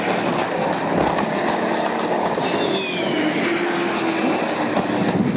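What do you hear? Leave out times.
Historic racing cars passing at speed, each engine note falling in pitch as it goes by.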